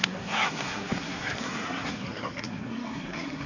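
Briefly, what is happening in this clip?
Wind and light water noise around a kayak, under a steady low hum from a distant motorboat engine, with a few faint clicks.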